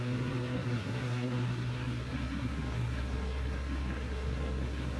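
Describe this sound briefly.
Oil tanker truck's engine running under way with tyre and road noise, heard from inside the cab.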